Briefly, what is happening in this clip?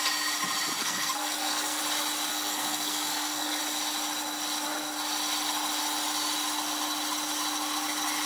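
Bandsaw running with a steady hum, its blade cutting through thick wooden boards along curved lines.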